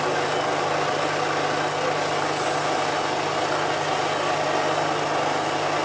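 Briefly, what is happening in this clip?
Whirlpool AWM5145 front-loading washing machine on its spin cycle: the drum and motor run with a steady hum.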